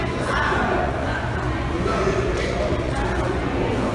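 Indistinct talking of several people in an indoor public hall, a steady background murmur with no clear words.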